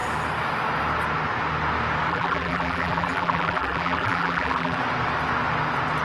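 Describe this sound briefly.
Diesel work train running: a steady low engine hum under a continuous rush of noise.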